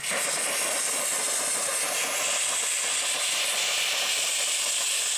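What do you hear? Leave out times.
Handheld 4-bar steam cleaner jetting steam onto soot-stained stonework.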